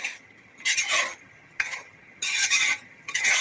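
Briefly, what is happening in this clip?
Metal spoon stirring thick chicken curry in a metal pressure cooker. It begins quietly with a few light clicks.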